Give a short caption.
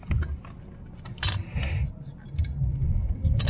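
Scattered metal clinks, clicks and scrapes as the top cover of a Holley 94 carburetor, with its floats hanging from it, is handled and set against the carburetor body on a workbench.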